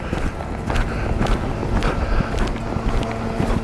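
Horse loping on a sand arena: soft hoofbeat thuds about twice a second, over a low rumble of wind on the microphone.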